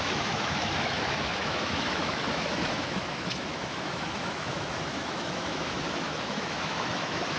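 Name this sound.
stream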